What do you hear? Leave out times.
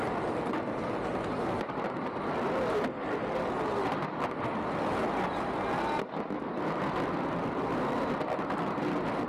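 Large fireworks display going off in a dense, continuous barrage: a steady loud rumble with no single bang standing out.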